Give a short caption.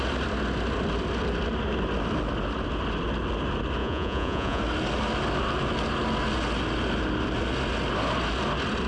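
The 410-cubic-inch V8 of a USAC non-wing sprint car, heard onboard, running hard and loud without a break. Its pitch rises and falls with the throttle through the turns.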